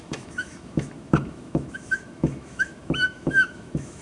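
Dry-erase marker writing on a whiteboard: a run of short strokes, several of them squeaking high, with the two longest squeaks near the end.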